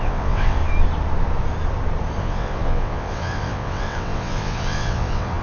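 Birds calling: a few short chirps near the start, then a series of arched, repeated calls through the middle. Underneath, a gusty low rumble of wind buffeting the microphone.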